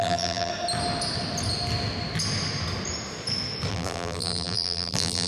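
Basketball being played on a wooden gym floor: sneakers squeaking in short high-pitched bursts and the ball bouncing, in a large echoing hall. A steady tone sounds for the first two seconds.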